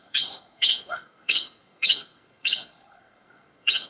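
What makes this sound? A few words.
bulbul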